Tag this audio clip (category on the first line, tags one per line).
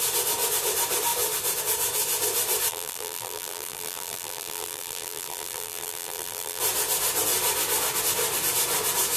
Sound effects > Objects / House appliances
clean
cleaner
noise
pot
rustle